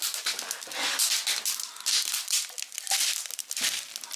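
Wood fire of dry lumber cutoffs crackling in the open firebox of a Clasica Lacunza wood cook stove: a dense run of irregular crackles. Lots of crackling is the sign that the fire has caught and is going well.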